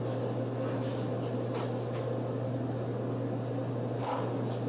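Steady low hum in a workshop, with a single brief knock about four seconds in.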